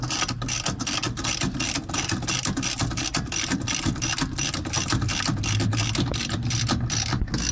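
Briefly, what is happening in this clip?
Ratchet wrench clicking rapidly as it runs the stator mounting bolts of a washing machine's direct-drive motor.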